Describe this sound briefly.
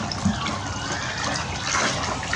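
Water pouring steadily from a hose into a plastic basin of water, splashing and trickling.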